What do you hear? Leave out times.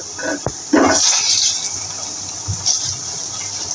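Batter fritters deep-frying in a wok of hot oil: a steady, faint sizzling hiss with a couple of brief louder spurts.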